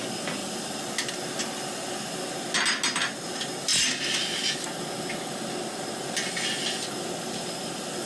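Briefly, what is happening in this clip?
Scattered sharp metal clanks and clinks of hand tools and bolts against a steel tractor wheel and its hub, over a steady machine hum.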